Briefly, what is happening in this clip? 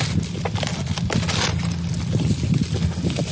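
Cardboard box being handled and a plastic bag rustling, in scattered clicks and knocks, over a steady low hum.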